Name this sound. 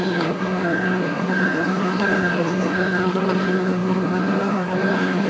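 backup alarm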